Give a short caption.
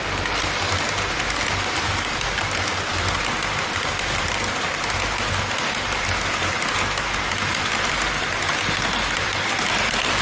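HO scale model trains rolling over KATO Unitrack and across a truss bridge: an EH500 locomotive with container wagons.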